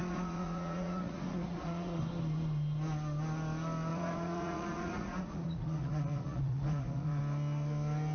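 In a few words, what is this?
rally car engine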